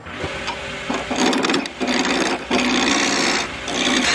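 Wood lathe turning a wooden blank while a hand-held turning tool cuts it: a rasping, scraping cut comes in four stretches of about half a second to a second each, the first about a second in, with short breaks between, over the lathe's steady running.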